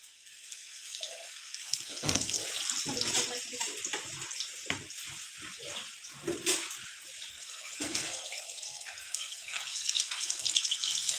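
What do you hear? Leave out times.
Battered eggplant slices (beguni) sizzling and crackling in hot oil in a steel wok, with a few knocks of a spatula against the pan.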